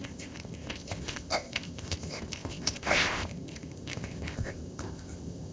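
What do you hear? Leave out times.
A cat eating wet food chunks in sauce from a saucer right beside the microphone: close, wet chewing and lapping with quick clicks of the jaw.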